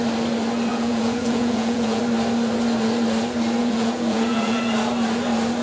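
A steady low hum on one unchanging pitch over the general noise of a room.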